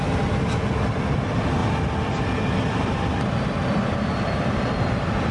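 John Deere combine cutting wheat with a MacDon FlexDraper header close by: a steady, loud rumble of the engine and threshing machinery.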